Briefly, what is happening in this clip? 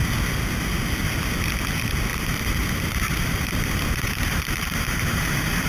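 Storm wind rumbling on the camera's microphone, muffled and low, with a few scattered sharp ticks.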